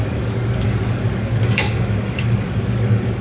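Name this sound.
cooking utensil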